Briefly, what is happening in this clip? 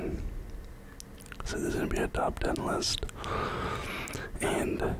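Close whispered speech in short phrases, with brief clicks between them.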